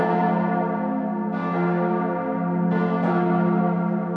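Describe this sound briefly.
Church bells of the reformed town church's 1904 Rüetschi peal, large bells tuned to an F-major chord (F° A° c' f'), swinging and ringing together.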